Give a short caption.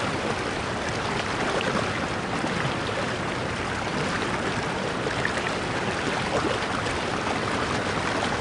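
Waterfall pouring steadily: a dense, even rush of falling water with the odd brief splash standing out.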